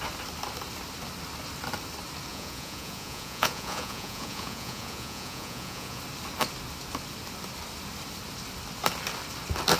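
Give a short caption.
A white Edding 750 paint marker scratching and tapping on latex balloons as the eyes are coloured in, mixed with rubbing of the balloon figure as it is handled.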